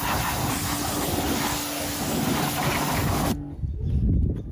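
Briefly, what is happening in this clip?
Pressure washer lance spraying water onto a car wheel and tyre.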